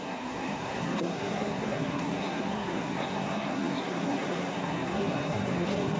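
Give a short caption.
Okuma MA60HB horizontal machining center running: a steady machine hum.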